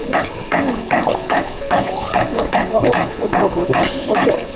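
Rapid, regular chopping or hammering blows, about three to four sharp strikes a second.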